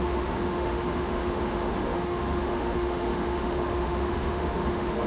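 Steady hum and rushing air of ventilation fans, with one constant tone throughout and no starts, stops or impacts.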